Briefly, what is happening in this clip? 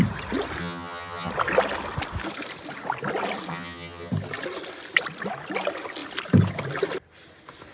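Canoe paddle strokes on calm water: the blade dipping, pulling and dripping.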